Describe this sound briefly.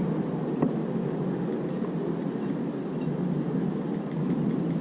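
Steady low outdoor rumble of background noise.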